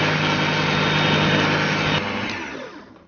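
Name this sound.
hand mixer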